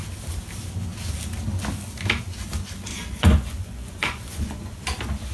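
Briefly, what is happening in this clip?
Hands rubbing, smoothing and pulling cross-stitch fabric stretched taut on a wooden scroll frame: faint scattered rustles and scrapes.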